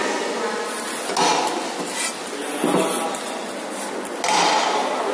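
Clicks and knocks of the fast-lock latches being closed and the LED display cabinets being handled, a handful of sharp knocks with two louder ones, about one and a half seconds in and about a second before the end, amid rubbing and handling noise.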